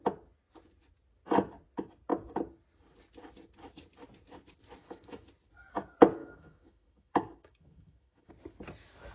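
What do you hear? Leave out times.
Screwdriver worked against the screws of a brass terminal strip, a little too big for them: a run of irregular short metal clicks, scrapes and knocks.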